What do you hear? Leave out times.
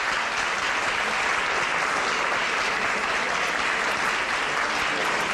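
Concert audience applauding steadily just after the final chord of a string orchestra piece.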